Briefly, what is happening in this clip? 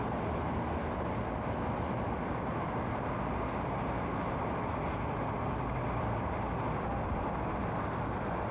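Steady outdoor background noise, an even hiss and rumble without any distinct sounds.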